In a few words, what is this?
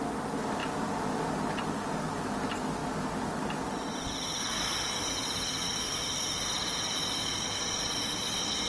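cricket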